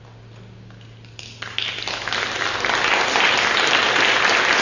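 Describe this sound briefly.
Audience applauding in a concert hall.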